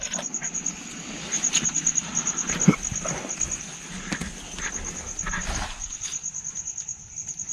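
A night insect calling in a high-pitched trill of fast, even pulses, about ten a second, in bursts with short gaps. Scattered rustles and knocks of handling run under it as the camera is moved over rocks.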